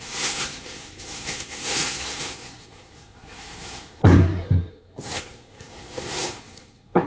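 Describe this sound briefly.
Microscope parts and plastic packaging being handled on a table: scattered knocks and clunks as pieces are set down.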